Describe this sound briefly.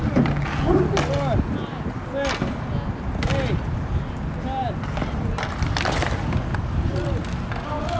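Roller hockey play: inline skate wheels rolling on the rink surface, with frequent sharp clacks of sticks and puck.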